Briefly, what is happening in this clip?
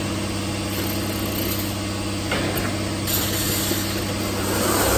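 Automated jug palletizer running.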